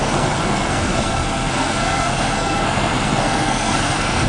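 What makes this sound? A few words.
vehicle engine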